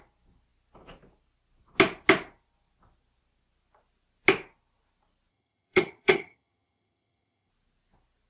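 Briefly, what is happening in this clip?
Hammer tapping a punch to drive lead shot into an unused lube hole of a steel bullet-sizing die held in a vise.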